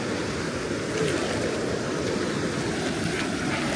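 Floodwater rushing steadily over an embankment, with one sharp click about three seconds in.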